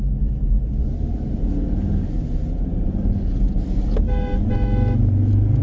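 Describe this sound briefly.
Steady rumble of a moving car heard from inside the cabin, engine and tyre noise.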